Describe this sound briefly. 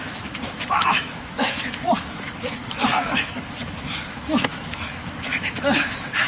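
Two men sparring hand to hand, breathing hard with grunts and short vocal bursts of effort, out of breath from the exertion. Scattered sharp slaps come from arms and hands striking.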